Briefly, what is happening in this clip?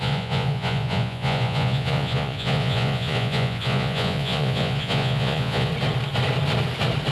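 Small narrow-gauge sugar-mill steam locomotive working a train of loaded cane wagons, with rhythmic exhaust beats over the wagons' rattle.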